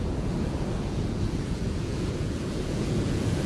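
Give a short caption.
Ocean surf.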